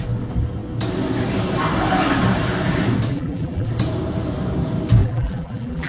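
Kitchen tap running into a glass bottle for about two seconds, refilling it with water, with a few light knocks before and after.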